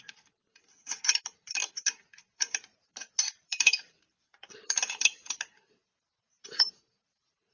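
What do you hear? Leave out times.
Metal parts and tools being handled: irregular clinks, clicks and clatters in short bursts.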